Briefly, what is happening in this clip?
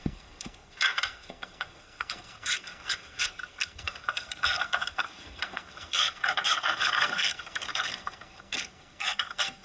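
Hand tools working on tractor engine parts: irregular clicks and metal scraping, with short runs of ratchet-wrench clicking as the wiring connection and cover are worked loose.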